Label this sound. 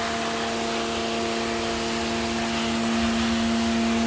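pressure washer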